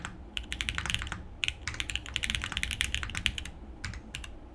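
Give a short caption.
Continuous fast typing on a SingaKBD Unikorn R2.1 custom mechanical keyboard with oiled Harimau tactile switches, an FR4 plate and GMK keycaps: a dense stream of keystroke clacks broken by a few brief pauses.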